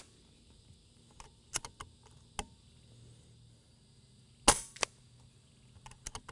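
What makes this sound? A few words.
air rifle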